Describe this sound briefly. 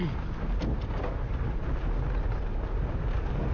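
Fat bike riding over a snowy trail: wind buffeting the microphone and a steady low rumble from the tyres and frame.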